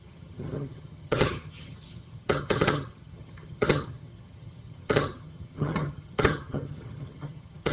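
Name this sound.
computer keyboard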